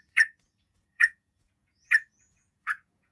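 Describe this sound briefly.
Yellow-vented bulbul (trucukan) calling.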